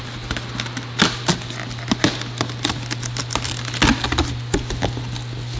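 Cardboard shipping box being opened by hand: packing tape peeled off and the flaps pulled open, giving a run of sharp crackles and rips, loudest about three and a half seconds in. Under it runs a steady low hum of shop fans and air-conditioning units.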